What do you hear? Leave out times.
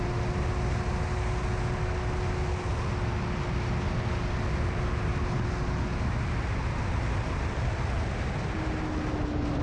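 Motorcycle engine pulling at highway speed.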